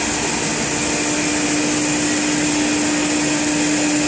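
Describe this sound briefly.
A Motion Master 5-axis CNC router running, its head moving over the workpiece: a steady hum at one pitch with a constant hiss.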